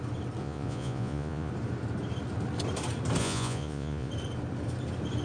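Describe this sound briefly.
Inside a moving city bus.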